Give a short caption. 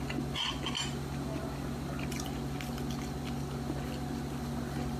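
A person biting into and chewing a fried omelet.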